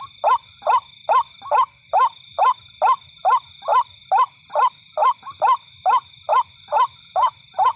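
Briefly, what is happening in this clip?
White-breasted waterhen calling.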